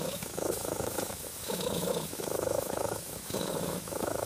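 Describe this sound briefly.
Domestic cat purring steadily close up.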